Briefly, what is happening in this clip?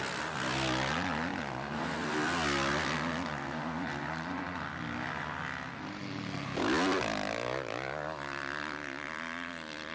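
Four-stroke motocross bike engines revving hard and falling back again and again, the pitch rising and dropping with throttle and gear changes, with a few abrupt jumps in sound where shots change.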